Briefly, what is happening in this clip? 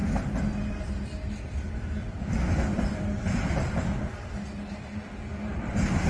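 Freight train of autorack cars rolling past at close range: a steady low rumble of steel wheels on rail.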